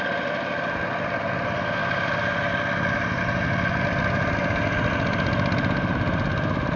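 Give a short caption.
Kubota ZT120 single-cylinder diesel engine of a two-wheel walking tractor running steadily under load, hauling a trailer of rice sacks through mud.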